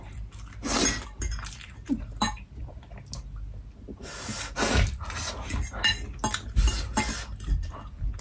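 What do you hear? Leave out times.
Metal forks clinking and scraping on ceramic plates in a string of short, irregular clicks, with chewing between them.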